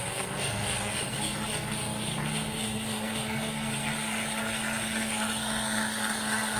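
Electric countertop blender running at speed, liquidising sliced strawberries with water, lemon juice and sugar. It starts abruptly and runs as a loud, steady motor hum with a high whine; a second, higher tone joins about five seconds in.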